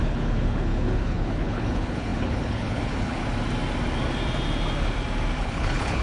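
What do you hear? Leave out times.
Hong Kong double-decker tram running along its street track, heard from the upper deck: a steady rumble of steel wheels on rails and motor hum, mixed with surrounding bus and road traffic.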